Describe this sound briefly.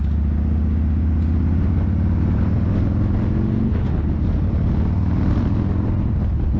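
Motorcycle engine idling steadily.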